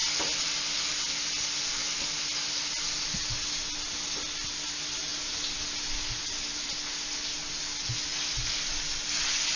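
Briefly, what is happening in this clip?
Masala-coated rohu pieces frying in hot coconut oil with curry leaves, sizzling steadily, with a few low thumps scattered through.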